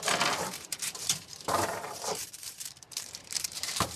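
Steel tie-down chain clinking and rattling on a wooden trailer deck as it is pulled around an orange ratchet load binder, coming in several bursts of metal links jangling together.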